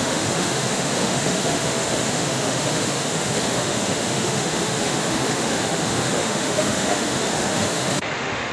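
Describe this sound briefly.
Floodwater rushing in a torrent: a loud, steady rush of water.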